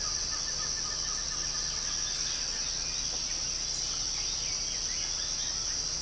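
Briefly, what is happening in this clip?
Steady high-pitched insect chorus.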